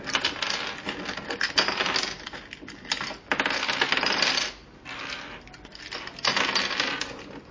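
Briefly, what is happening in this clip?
Plastic pieces of a 3x3 Rubik's Cube clicking, snapping and rattling as the cube is pulled apart piece by piece, in irregular bursts of clatter with short pauses between.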